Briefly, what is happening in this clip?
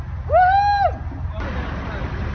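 A short, loud call that rises and falls in pitch.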